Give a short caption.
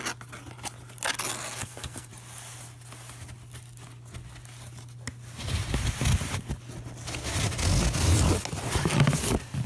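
Cardboard box being opened and rummaged through by hand: flaps scraping and crackling with small knocks.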